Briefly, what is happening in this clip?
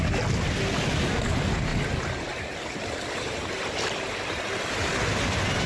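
Small waves washing and breaking in shallow sea water, with wind rumbling on the microphone.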